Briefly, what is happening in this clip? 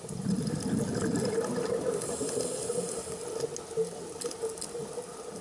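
Underwater sound of a scuba diver breathing through a regulator.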